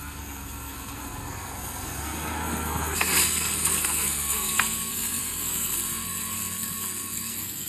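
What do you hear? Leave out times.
Ford F-350 pickup truck's engine running as it pulls a wheel hay rake across a field.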